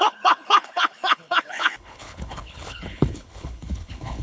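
A person laughing hard in quick bursts, about five a second, cut off after about two seconds; then a horse cantering over dirt, its hoofbeats over a low rumble on the microphone, with one sharp click about three seconds in.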